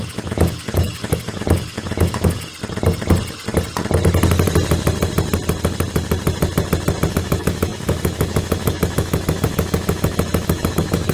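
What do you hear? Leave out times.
Miniature single-cylinder model gas engine with spark ignition running, firing in sharp pops.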